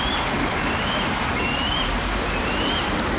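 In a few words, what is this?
bird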